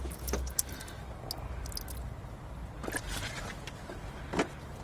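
Scattered light clicks, knocks and scrapes of metal tools and car parts being handled during clutch work, with a sharp click about a second in and a louder knock near the end.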